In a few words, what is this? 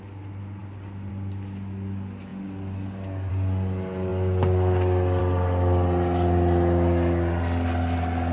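vehicle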